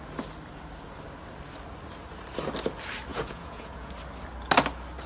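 A long Priority Mail cardboard box being pulled and torn open by hand: scattered rustling and scraping of cardboard, with a sharp crack about four and a half seconds in.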